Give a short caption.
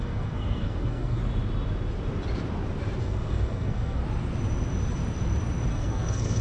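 Street traffic: a steady low rumble of passing cars, vans and motorbikes.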